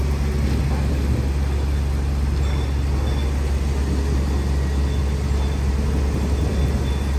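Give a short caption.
Heavy diesel construction machinery idling steadily, a deep even engine hum.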